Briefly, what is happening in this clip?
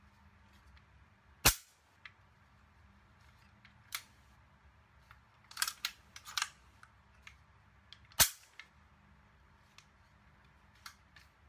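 Hard plastic and metal clicks and snaps from an E&C EC832S MK18 BB rifle as its parts are handled and worked.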